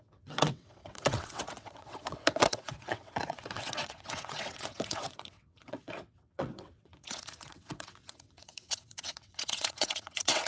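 A cardboard trading-card blaster box being slit open with a few sharp cuts and snaps, then foil card packs crinkling as they are handled. Near the end a foil pack wrapper is torn open with a louder burst of crinkling.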